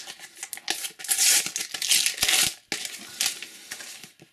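Crinkling and tearing of a Panini sticker packet's wrapper, loudest in a burst of rips between about one and three seconds in, with lighter rustles and clicks after.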